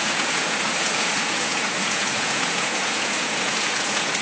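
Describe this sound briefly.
Steady rain falling on wet paving stones and leaves, an even hiss of drops.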